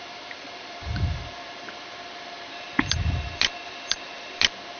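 A faint low thump, then four sharp clicks about half a second apart from a computer mouse being clicked at the desk.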